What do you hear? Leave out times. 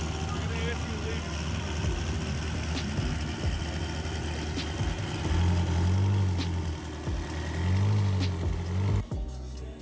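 SSC Tuatara hypercar's twin-turbo V8 running at low speed as the car creeps along.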